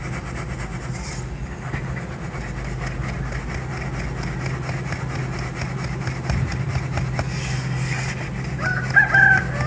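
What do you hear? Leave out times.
Wheat flour being sifted through a metal sieve: faint rapid rattling and ticking of the sieve, with a steady low hum underneath.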